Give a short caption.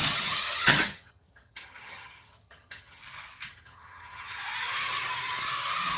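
Small electric motor and plastic gears of a toy remote control jeep whirring as it drives, the pitch wavering with its speed.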